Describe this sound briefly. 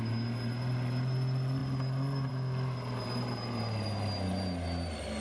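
Diesel semi truck engine running hard under full load as it drags a pulling sled, with a high turbo whistle over the engine note.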